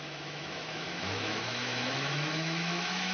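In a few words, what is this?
blender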